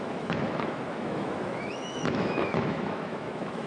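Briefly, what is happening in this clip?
Aerial firework shells bursting: about a dozen sharp booms at irregular intervals, each trailing off in an echoing rumble.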